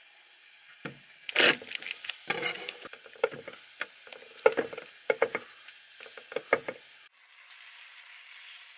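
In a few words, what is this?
knife chopping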